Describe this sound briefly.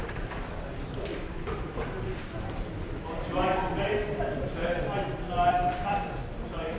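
Speech only.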